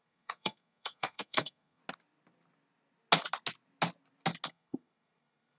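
Typing on a computer keyboard: quick runs of sharp keystroke clicks, two bursts with a short pause between them, stopping about four and a half seconds in.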